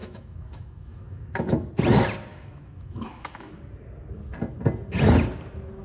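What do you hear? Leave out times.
Cordless power driver backing screws out of a metal electrical enclosure's lid.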